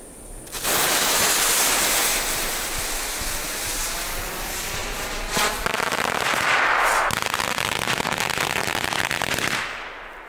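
Firework going off: a loud rushing hiss for about five seconds, then dense, rapid crackling for about four seconds that stops suddenly.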